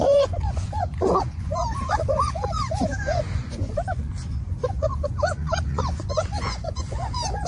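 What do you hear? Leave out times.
A litter of Labrador retriever puppies whimpering and squeaking.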